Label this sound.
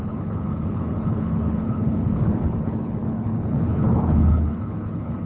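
car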